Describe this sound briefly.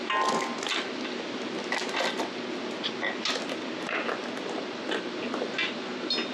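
Minibike roller chain clinking and rattling as it is worked by hand around the clutch sprocket and rear wheel sprocket: scattered irregular metallic clinks, a few ringing briefly.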